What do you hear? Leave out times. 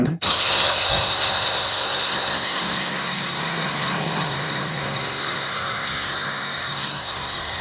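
Handheld angle grinder with a cutting disc slicing through thin steel sheet.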